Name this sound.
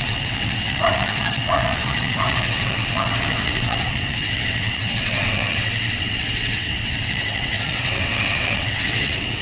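insects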